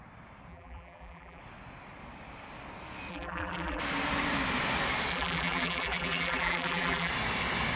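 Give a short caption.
A Sapsan high-speed electric train (Siemens Velaro RUS) passing at speed.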